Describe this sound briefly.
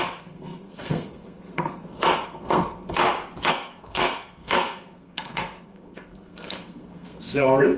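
Kitchen knife chopping carrots and celery into large chunks on a cutting board.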